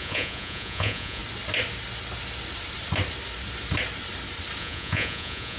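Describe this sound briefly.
Kitchen knife chopping asparagus on a plastic cutting board.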